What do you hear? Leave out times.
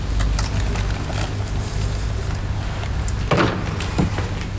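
Light clicks and handling noise as a leather briefcase is opened and papers are taken out.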